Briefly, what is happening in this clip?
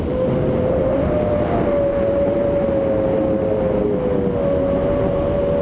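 Wind rushing over an action camera during tandem paraglider flight, a loud steady roar with a whistling tone that wavers slightly in pitch.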